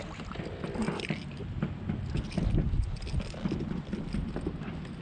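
Wind rumbling on the microphone, with scattered small clicks and knocks from gear on a kayak.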